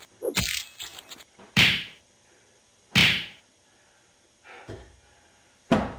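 A series of hard whacks and thuds. There is a quick cluster about half a second to one and a half seconds in, two loud single hits near two and three seconds in, a softer one near five seconds, and a sharp loud one near six.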